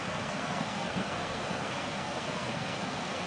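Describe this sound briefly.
Floodwater rushing through a desert wash, a steady rushing noise that doesn't change, with a couple of small clicks.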